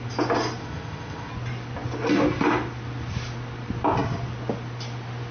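A plastic handle and a tape measure handled and set down on top of a speaker cabinet: about four short knocks and clatters, the loudest about two and a half and three and a half seconds in, over a steady low hum.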